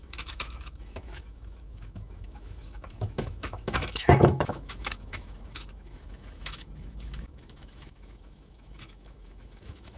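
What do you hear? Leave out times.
Metal hand tools clinking and knocking on a Minsk motorcycle engine's casing as the oil drain plug and a cover are unscrewed to drain the gearbox oil.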